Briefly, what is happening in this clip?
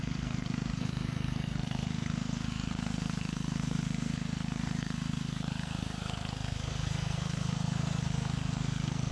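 Small petrol engine of a walk-behind radial-brush sweeper running steadily.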